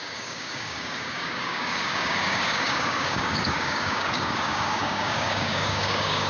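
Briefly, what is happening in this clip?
Aerosol spray-paint can with a fat cap hissing in a steady spray.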